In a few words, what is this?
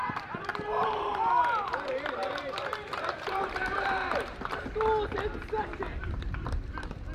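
crowd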